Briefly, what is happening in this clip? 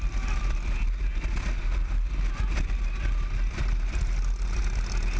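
Motorcycle cruising at steady road speed: a continuous low engine drone mixed with heavy wind rumble on the microphone, with no change in pace.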